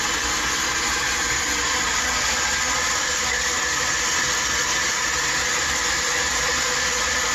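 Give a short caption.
KitchenAid 8-quart commercial stand mixer's 1.3 HP motor running at top speed (speed 10), its flat beater turning in an empty stainless bowl.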